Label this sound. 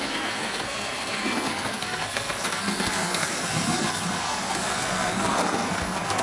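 model train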